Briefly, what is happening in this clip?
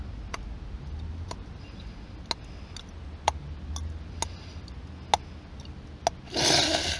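Handling noise from a hand-held camera inside a parked car: scattered sharp clicks and a few short rustling bursts over a steady low rumble.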